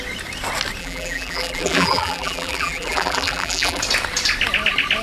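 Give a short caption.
Wild birds singing.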